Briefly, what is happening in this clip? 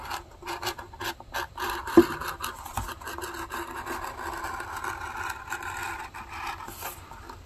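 X-Acto hobby knife blade drawn through leather on a plastic cutting mat.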